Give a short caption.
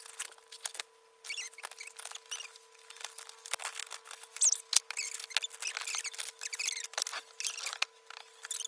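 Paper being handled and cut on a desk while a paper puppet is made: a busy run of quick scratchy clicks, rustles and small squeaks, over a thin steady tone.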